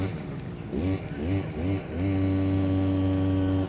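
Lure coursing machine motor pulling the lure line. It spins up in several short rising spurts, then holds at a steady speed for about a second and a half before cutting off near the end.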